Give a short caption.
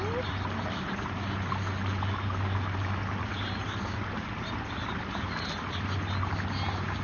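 Wind buffeting the microphone outdoors.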